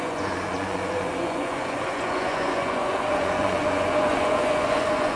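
Electric e-bike drive motor whining with a single steady tone that slowly rises in pitch, over a steady rushing noise.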